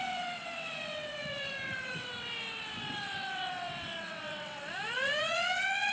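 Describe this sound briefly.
A fire engine's siren wails.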